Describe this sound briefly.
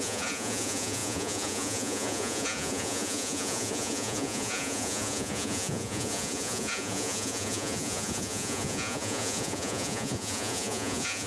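Narrow-gauge steam train hauled by locomotive 101 running along the line: a loud, steady rolling rush and hiss.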